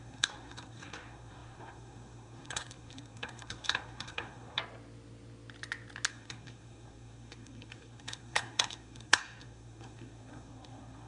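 Batteries being pressed one at a time into a plastic battery holder against its spring contacts: a run of irregular clicks and clacks, with the sharpest snap near the end.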